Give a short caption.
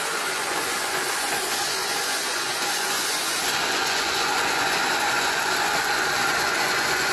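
Horizontal band sawmill driven by a 4 HP electric motor, running steadily as its band blade cuts through teak timber.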